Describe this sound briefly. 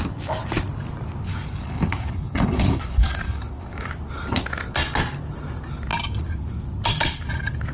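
Claw hammer striking the thin-gauge steel of a cut square-tube piece resting on a wooden block, shaping its curved edge: sharp metallic taps with a brief ring.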